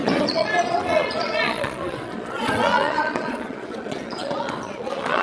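Pickup-style basketball game in a gymnasium: players' shouted calls echo around the hall over a basketball bouncing on the hardwood floor, with a louder burst of voices near the end.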